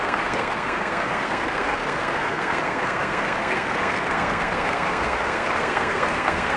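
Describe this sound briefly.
Large audience in a concert hall applauding steadily.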